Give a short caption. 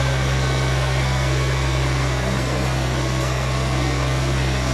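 New Holland TZ18DA compact tractor's diesel engine running.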